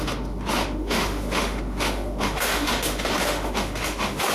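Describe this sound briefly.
Mouth crunching and chewing a Takis rolled tortilla chip, in irregular crisp crunches.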